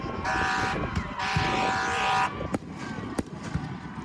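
Two blasts of a multi-tone horn, a short one about half a second in and a longer one of about a second, followed by two sharp firework bangs a little over half a second apart: fireworks set off to celebrate a score.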